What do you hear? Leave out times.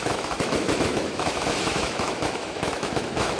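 Aerial fireworks going off in a continuous barrage: a dense, unbroken run of bangs and crackles with no pause.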